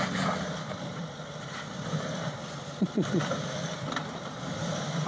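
Range Rover's engine running faintly at low speed as the vehicle crawls over rocks, with a few short squeaks about two and a half seconds in.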